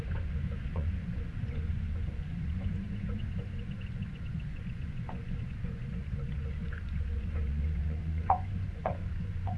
Segbroeklaan, Den Haag - hydrophone rec at a little dock, next to the bridge
Mic/Recorder: Aquarian H2A / Fostex FR-2LE